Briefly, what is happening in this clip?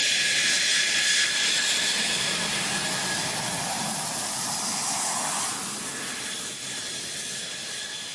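AV-8B Harrier II jet engine noise.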